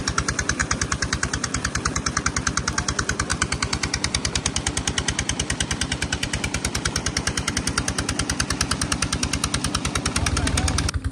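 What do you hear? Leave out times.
An engine running steadily at idle with an even, rapid firing beat.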